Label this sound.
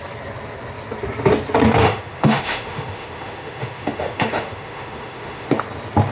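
handling noise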